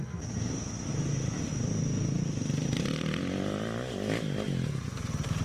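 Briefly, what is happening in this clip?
Motocross dirt bike engines revving as they race along the track, the pitch repeatedly climbing and dropping.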